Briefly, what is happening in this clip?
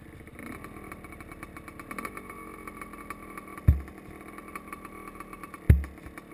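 Two-stroke enduro motorcycle engine (a Gas Gas EC 250) running close by, revving up and down between steady running, with several sharp thumps along the way.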